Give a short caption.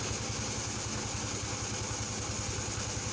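Sawmill band saw running steadily while a plank of albasia wood is fed through the blade. It makes a continuous machine drone with a fine rapid pulse and a high steady whine.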